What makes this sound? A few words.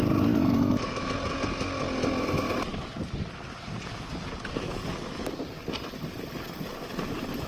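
dirt bike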